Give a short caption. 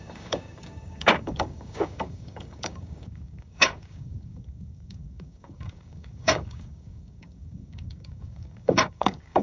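Oars of a small rowboat knocking and clunking in their oarlocks as the boat is rowed. The knocks are irregular.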